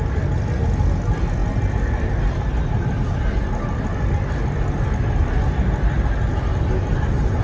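Steady low rumble of vehicle engines idling at a drag-strip starting line.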